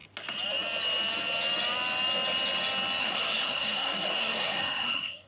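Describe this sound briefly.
Small electric motor of a toy Miele Softtronic washing machine whining as it turns the drum of water and hankies, after a few clicks.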